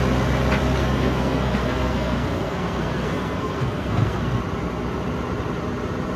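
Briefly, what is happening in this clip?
JCB backhoe loader's diesel engine working under load as the front bucket pushes soil, a steady low engine note.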